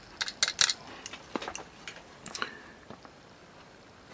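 Several light clicks and taps, spread over the first three seconds, of a circuit board and soldering tools being handled on a wooden workbench, then near silence.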